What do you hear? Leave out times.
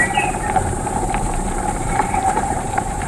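Mountain bike rolling along a paved road: steady tyre and drivetrain noise.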